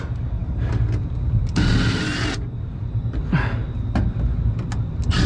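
Cordless Milwaukee impact driver hammering on screws that have sat in the wet, in two short bursts: one about one and a half seconds in, one near the end. Sharp clicks come between the bursts, over a steady low hum.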